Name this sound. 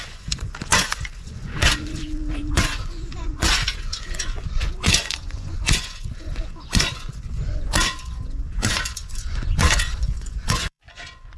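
shovel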